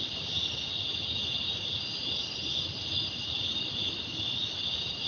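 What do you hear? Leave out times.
Night insect chorus: crickets trilling steadily.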